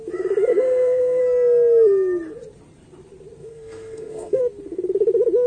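Puter pelung, a long-voiced domestic ringneck dove, cooing twice. Each call is a short note, a quick rolling warble, then a long held note that slides down in pitch at its end.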